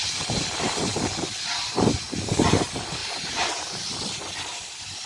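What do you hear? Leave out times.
Steady distant hiss of steam from a Pt47 steam locomotive standing at the platform.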